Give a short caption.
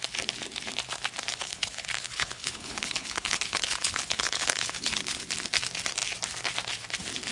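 Shaving brush swirling and whipping soap into lather in a plastic tub, close to the microphone.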